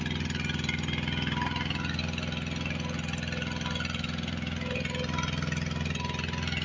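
Kubota two-wheel hand tractor's single-cylinder diesel engine running steadily while it pulls a trailer loaded with cassava through mud.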